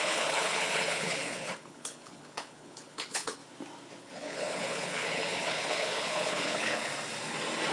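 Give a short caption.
Steady whirring of HO-scale model trains running on a layout: small electric motors and wheels on the track.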